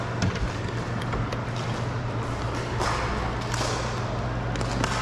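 Floor hockey play: a few scattered sharp clacks and knocks from plastic sticks and the ball over a steady low hum and general gym noise.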